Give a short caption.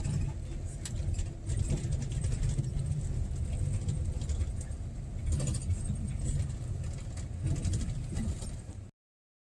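Engine and running rumble of a moving vehicle heard from on board, with scattered knocks and rattles; the engine note rises and falls a couple of times.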